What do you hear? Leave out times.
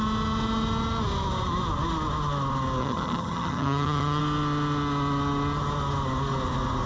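Onboard sound of a two-stroke TaG racing kart engine at race pace.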